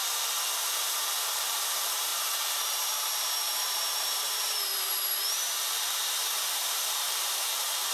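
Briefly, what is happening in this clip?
Cordless drill spinning a steel wire brush against M8 battery-terminal bolts, stripping off blue threadlocker residue.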